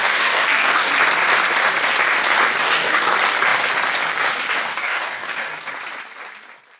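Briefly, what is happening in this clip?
Audience applauding.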